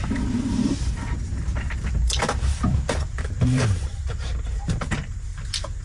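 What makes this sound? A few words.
teacups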